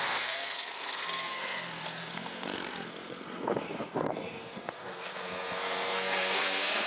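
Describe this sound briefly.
Motocross dirt bike engines revving up and dropping off as riders race over the jumps, with people's voices over them.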